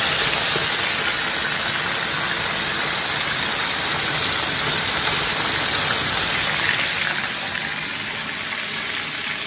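Pieces of chicken back frying in hot corn oil in a frying pan, a steady sizzle that eases a little near the end.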